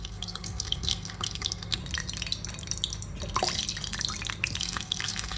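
Cooking oil heating in a metal karahi, crackling with quick small pops that grow denser about three and a half seconds in as the oil gets hot.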